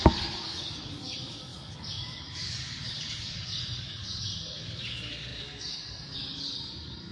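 Small birds chirping over and over in short high calls, roughly one or two a second. A single sharp knock sounds just after the start.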